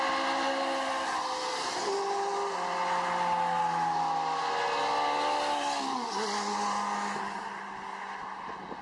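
A Ferrari 360 Spider's V8 and a Porsche's engine driving past on a race track, revving up and dropping back through gear changes. The engine note falls sharply about six seconds in and fades as the cars pull away.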